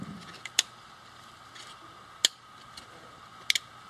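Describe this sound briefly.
Sharp clicks and taps of 3D-printed plastic parts knocking and snapping together as they are handled and fitted by hand, about six in all at irregular intervals, over a faint steady hum.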